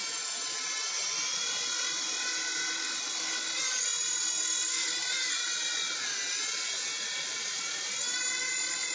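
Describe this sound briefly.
Mini 4-channel electric RC helicopter flying, its small electric motors and rotor blades making a high-pitched whine. The pitch rises and falls repeatedly as it hovers and moves.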